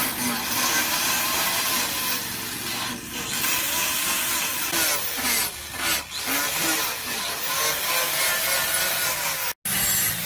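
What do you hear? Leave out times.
A hand bow saw cutting through a wooden axe handle in quick, even back-and-forth strokes.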